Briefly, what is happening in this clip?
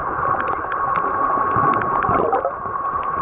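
Muffled underwater sound picked up by a submerged camera: gurgling water over a constant mid-pitched hum, with a few low thumps.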